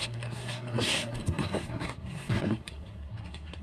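A kitten eating dry kibble, with small irregular crunching clicks. Two louder bumps come about a second in and about two and a half seconds in, over a low steady hum.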